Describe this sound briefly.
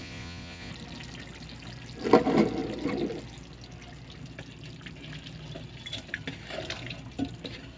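Pork adobo sauce bubbling in a wok, with a few sharp knocks of a wooden spatula against the pan.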